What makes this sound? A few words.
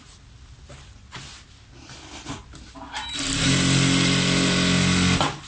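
sewing machine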